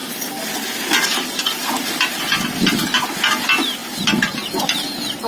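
Irregular light clicking and rattling from a small hand-pushed groundnut seeder's chain drive and seed-metering plates with groundnuts in the hopper.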